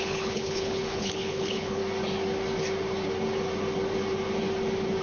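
Steady machine hum holding one pitch, like a kitchen fan running. Under it is the faint splash of hot water being poured into a wok of pork ribs in sauce.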